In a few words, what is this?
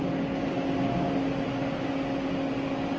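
machine hum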